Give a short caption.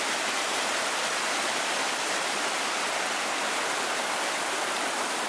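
Spring-fed stream rushing over mossy rocks near its spring outlets.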